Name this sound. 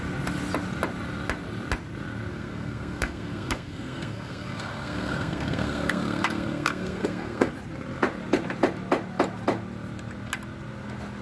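hand tools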